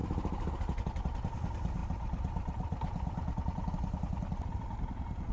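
Royal Enfield motorcycle engines idling close by, a steady rapid beat of exhaust pulses.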